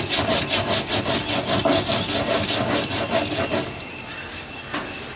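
Stone roller grinding seeds on a flat stone grinding slab: quick, even rasping strokes back and forth, about six a second. The grinding stops about four seconds in.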